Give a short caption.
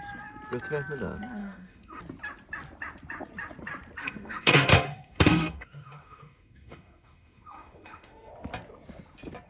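Farmyard poultry calling.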